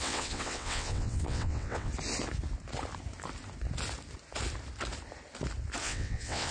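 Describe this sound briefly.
Footsteps crunching irregularly through dry fallen leaves on a rocky forest trail, over a low rumble on the microphone.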